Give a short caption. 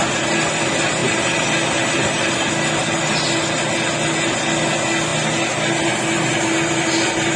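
Metal lathe running steadily on test after its bed was reground, its motor and drive giving an even mechanical hum with one steady tone.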